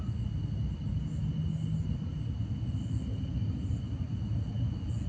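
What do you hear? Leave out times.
Night insect chorus of crickets: a steady high trill with quicker, pulsing chirps higher up, over a low steady rumble.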